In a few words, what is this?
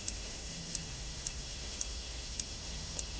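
fishing reel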